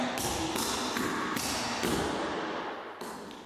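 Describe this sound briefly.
Clogging shoes tapping and stamping on a wooden floor in a fast run of dance steps.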